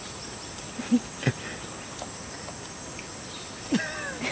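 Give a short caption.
Steady, high-pitched insect drone over a low hiss. A few short, louder sounds break in.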